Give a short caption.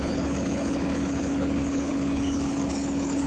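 Heavy road-paving machinery running steadily close by, its engine noise dominated by one strong steady hum.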